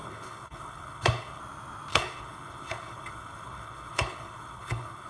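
Kitchen knife chopping tomatoes on a cutting board: about six uneven knocks of the blade on the board, over a steady faint hum.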